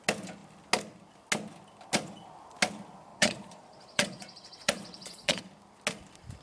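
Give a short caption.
Hatchet chopping bark off an oak log.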